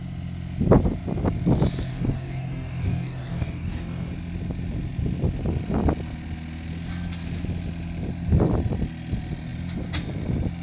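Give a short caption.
Small ride-on machine's engine running steadily under load as it pushes a large sawn log along a track.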